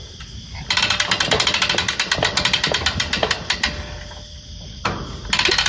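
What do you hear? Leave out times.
Hand-cranked cable winch ratcheting as it hauls up a hog trap's gate.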